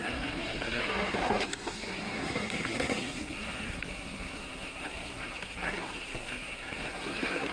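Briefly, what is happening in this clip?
Mountain bike ridden fast down a dirt trail: a continuous rush of tyres over dirt and stones with rattling from the bike, rising and falling with the ground and dropping briefly a few times.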